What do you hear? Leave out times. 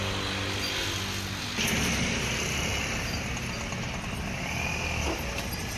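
Outdoor roadside noise with a motor vehicle engine running steadily.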